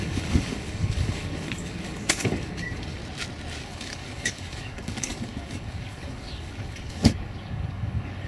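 Cardboard box and plastic packaging being handled and unpacked: rustling with several sharp crackles and clicks, over a steady background hiss.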